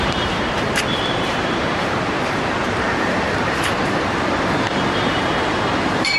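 Steady background noise at a busy entrance, with a few light clicks. About a second before the end, a steady high-pitched tone with a higher overtone comes in.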